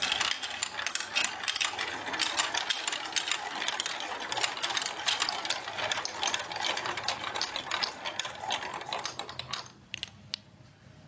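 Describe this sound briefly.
Plastic balls rolling and rattling down a plastic Duplo-style block marble run through chutes, funnels and spiral bowls: a continuous clatter of many small knocks.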